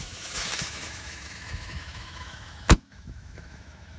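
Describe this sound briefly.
Mini 1-inch consumer artillery shells fired from a chained rack.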